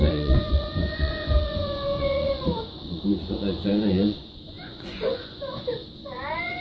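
A young girl's wordless whining cries: one long held cry that drops in pitch at its end, a shorter lower warble, then a rising-and-falling cry near the end.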